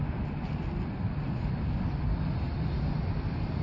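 Low, steady rumble of street traffic and an approaching light-rail tram running along street track.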